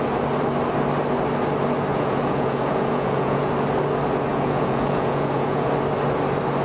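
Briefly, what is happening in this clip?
Cabin running noise of a Suzuki Every kei van with Auto Gear Shift and a 660 cc three-cylinder engine, cruising steadily at expressway speed. The noise is a steady engine drone with a low hum, under tyre noise from the wet road.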